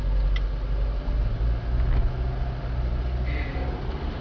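Car engine and road noise picked up inside a moving car's cabin: a steady low rumble.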